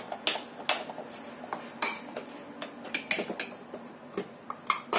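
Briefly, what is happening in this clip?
A metal spoon stirring a thick paste of minced chicken and beef in a ceramic bowl, mixing in cornstarch. Irregular clinks and scrapes of the spoon against the bowl.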